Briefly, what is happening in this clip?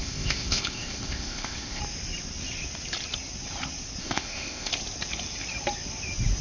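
Raw chicken pieces dropped by hand into a pot of boiling gravy, giving scattered small clicks and soft splashes, over a steady high insect chirring.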